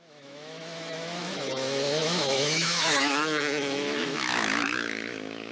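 Motorcycle engine revving, its pitch wavering up and down. The sound swells in over the first second or two, with hissing bursts about halfway through and again a little later, then fades out at the end.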